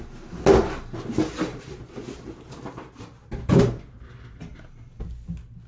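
Handling noise on a desk: a few sharp knocks, the loudest about half a second in and another about three and a half seconds in, with small scattered clicks between them and quieter clicks near the end.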